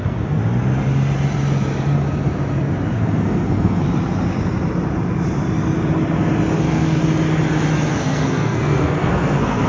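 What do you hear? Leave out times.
Steady city road traffic: vehicle engines running and passing.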